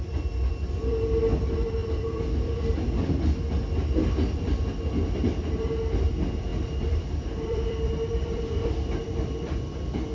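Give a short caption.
Inside a Hankyu 6000-series electric train (set 6015F) pulling away.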